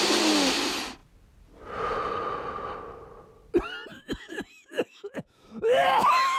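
A person's loud exhale and wheezing breath, then a run of short, choppy coughs and gasps, the loudest near the end.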